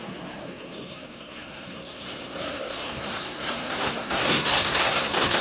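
Footsteps crunching and rustling in snow, quiet at first, then quickening and growing louder from about halfway through.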